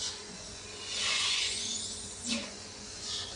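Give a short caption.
Hot air rework gun blowing a steady hiss over a laptop logic board while a fuse is desoldered with tweezers.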